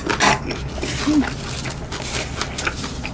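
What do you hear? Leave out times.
Close-up eating sounds of cold spicy jjamppong noodle soup: chewing and light clicks of chopsticks against the bowl.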